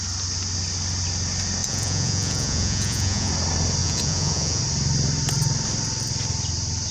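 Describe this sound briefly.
A steady, high-pitched insect chorus.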